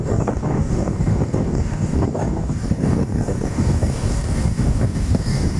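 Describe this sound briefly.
Komatsu hydraulic excavator's diesel engine running steadily under load as it pushes a boat's hull with its bucket.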